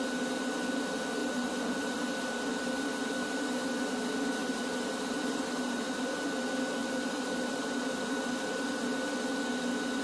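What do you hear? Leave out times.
Industrial drum-type canister vacuum running steadily with its hose drawing air, a constant rush of air under a steady high whine.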